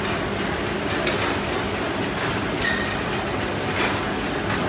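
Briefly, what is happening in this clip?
High-speed T-shirt bag-making machines running: a dense, steady mechanical din with a low hum and an occasional sharp knock.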